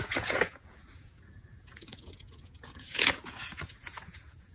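Tarot cards being handled and flipped by hand: short clusters of soft papery sliding and snapping, one at the start, a brief one about one and a half seconds in, and the loudest around three seconds in.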